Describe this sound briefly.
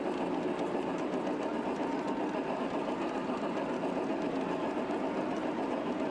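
G scale model steam locomotive and train running on the layout track with a steady, fast mechanical clatter of motor, gears and wheels.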